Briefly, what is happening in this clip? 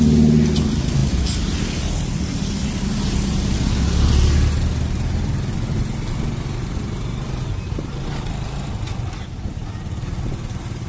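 Motor scooter running while being ridden, with engine and road noise.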